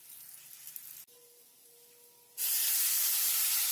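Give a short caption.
Oil sizzling steadily in a pan as a tempering of shallots, dried red chillies and curry leaves fries.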